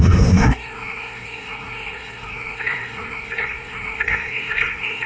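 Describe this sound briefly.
A bird gives a quick series of about seven short calls over a steady, high insect drone.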